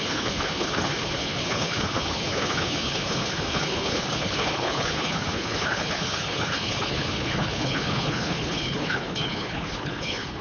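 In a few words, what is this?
freight train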